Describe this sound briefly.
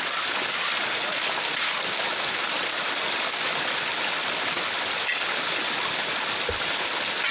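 Water running steadily.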